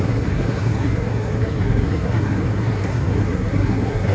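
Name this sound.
lift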